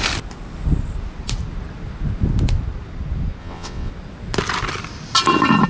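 Cast iron camp oven lid being set on the pot, clanking and clinking metal on metal with its wire bail handle, with a ringing tone, about four and a half seconds in, after a few small scattered clicks.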